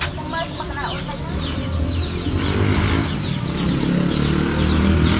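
Chickens clucking, with small birds chirping over and over, and a low rumble that grows louder from about halfway through.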